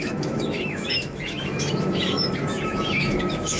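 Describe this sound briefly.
Zebra finches calling: many short, high chirps, overlapping and irregular, over a low steady background noise.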